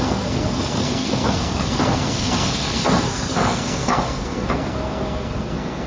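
Squid-jigging fishing vessel running down a launch slipway: a loud rushing hiss with a string of sharp clacks, the high hiss cutting off about two-thirds of the way through and leaving a lower rumble.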